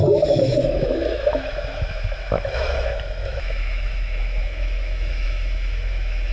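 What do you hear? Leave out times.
Scuba diver breathing through a regulator underwater.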